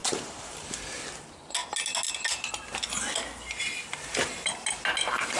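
Steel tools clinking and clicking against the clutch of a Yamaha XS650 engine as a socket wrench is fitted to the clutch centre nut. One click comes near the start, then a quick, irregular run of sharp metallic clinks from about two seconds in.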